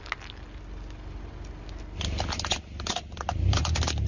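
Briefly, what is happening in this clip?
Car tyre rolling over and crushing plastic soda bottles and ice cream cups, heard close up from a microphone on the ground: repeated cracking, crunching and breaking with a low rumble from the tyre, in several separate takes with short pauses between them.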